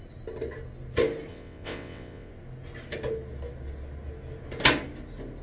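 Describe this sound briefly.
Scattered clicks and knocks from a round ceiling lamp's plastic diffuser cover being handled against its metal base.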